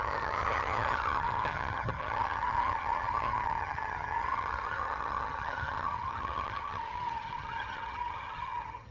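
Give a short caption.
Electric motor and gearbox of a radio-controlled Unimog U406 scale crawler whining as it climbs over rock.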